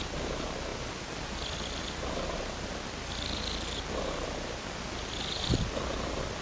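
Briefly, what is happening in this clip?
Domestic cat purring steadily.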